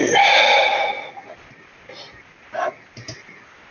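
A drawn-out spoken word trails off in the first second, then a few short, soft clicks of a computer mouse, about half a second apart, as a chart symbol is selected.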